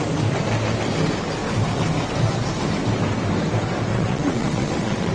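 Steady background din of a large exhibition hall floor: a constant low rumble of hall noise and distant voices.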